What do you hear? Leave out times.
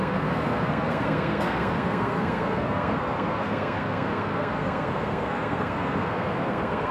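Steady noise of heavy highway traffic: a continuous wash of tyre and engine sound from many vehicles, with brief faint whines from individual vehicles here and there.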